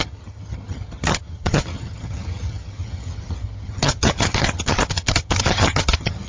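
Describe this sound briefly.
Loud crackling noise in irregular bursts with short gaps.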